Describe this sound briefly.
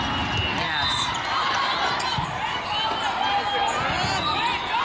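Indoor volleyball play in a large, echoing hall: repeated sharp thuds of hands striking the ball and the ball hitting the floor. Players call and shout over a steady bed of chatter from the surrounding courts.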